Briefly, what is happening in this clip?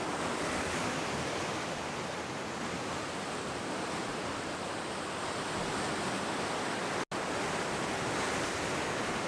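Ocean surf breaking and washing over a rocky shoreline: a steady wash of waves.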